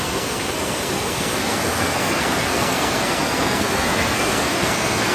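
Fast, silt-laden mountain river rushing over boulders: a loud, steady wash of water noise that grows slightly louder about one and a half seconds in.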